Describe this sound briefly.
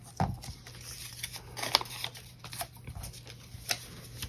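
Paper labels being peeled off a whiteboard and handled.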